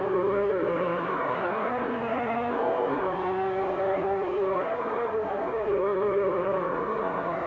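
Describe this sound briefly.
Ford 427 V8 racing engine running on a dynamometer under an automatic Le Mans lap simulation.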